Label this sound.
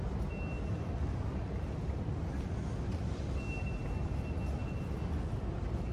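ticket barrier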